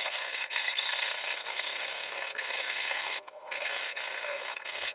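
Round file rasping back and forth in a dowel hole through hard reclaimed hardwood, elongating the hole so the breadboard end can allow for the top's expansion. The scratching runs steadily, with a short break about three and a half seconds in.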